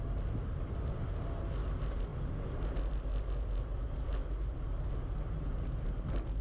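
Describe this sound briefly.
Wind rushing steadily over the microphone while riding a bicycle, with a few sharp clicks scattered through it.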